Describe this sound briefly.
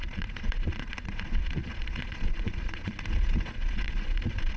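Cabin noise of a car driving through heavy rain: tyres hissing on the wet road and rain ticking on the windshield over a low rumble that swells and fades several times.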